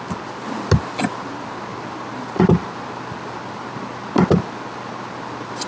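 Computer mouse clicking while editing a CAD sketch: a few single clicks and two quick double clicks, about two and a half and four and a half seconds in.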